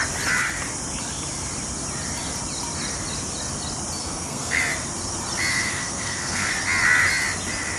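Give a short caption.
Wild birds calling: short calls in scattered bouts of one to three.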